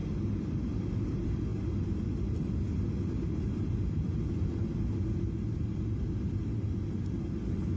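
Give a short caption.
Steady cabin noise of a jet airliner on its landing approach: a low, even rumble of engines and airflow heard from inside the cabin.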